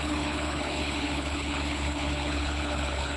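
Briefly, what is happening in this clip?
Diesel engine of a loaded 125 PS light dump truck running in a steady drone as it crawls past through the mud.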